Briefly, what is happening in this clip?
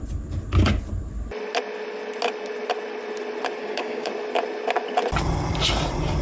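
Cherry tomatoes being scored with a small knife and dropped into a plastic mixing bowl.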